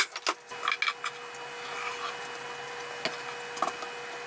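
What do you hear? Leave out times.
Scattered light knocks and clicks of wooden strips and a pneumatic nailer being handled on a plywood pallet deck.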